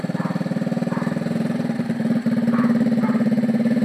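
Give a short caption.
1973 Honda C50's 49cc four-stroke single-cylinder engine idling steadily.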